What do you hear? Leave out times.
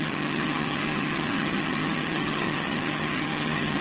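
Electric blender motor running steadily at full speed, grinding a jar of cooked tomatoes into a thick purée.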